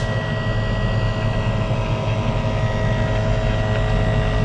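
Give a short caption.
Refrigerant vacuum pump running steadily, a constant motor drone with several steady tones, evacuating the new split air conditioner's refrigerant lines.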